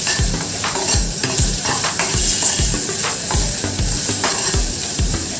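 Chopped garlic and ginger sizzling in a little hot oil in a nonstick kadhai, being sautéed while a spoon stirs and knocks against the pan about twice a second.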